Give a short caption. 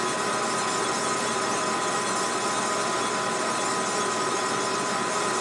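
Small metal lathe running steadily while machining an aftermarket Stihl MS 660 chainsaw cylinder held in its chuck, with a steady high whine over the machine noise.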